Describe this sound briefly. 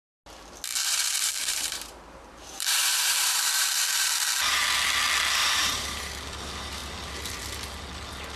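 Dry rice grains poured from a container into a pot.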